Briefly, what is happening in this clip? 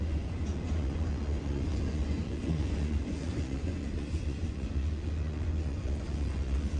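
Cars of a CSX manifest freight train rolling past on street-running track: a steady heavy rumble of steel wheels on rail, with occasional clacks.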